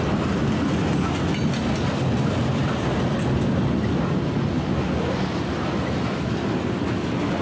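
Freight cars of a passing train rolling by close at hand: a steady, loud rumble and clatter of steel wheels on the rails as boxcars and covered hoppers go past.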